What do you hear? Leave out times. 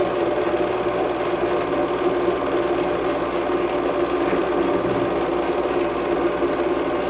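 Film projector running with a steady mechanical hum.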